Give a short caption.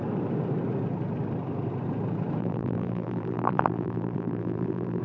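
Toyota 22RE 2.4-litre four-cylinder fuel-injected engine idling steadily, with its TE1 and E1 diagnostic terminals jumped so the idle sits low on base timing, about 5 degrees.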